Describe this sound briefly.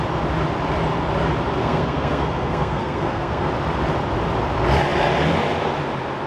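Nashorn tank destroyer's engine running as the vehicle drives slowly on its tracks.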